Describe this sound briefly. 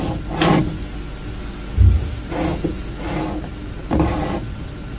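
Chalk scratching on a blackboard while writing letters.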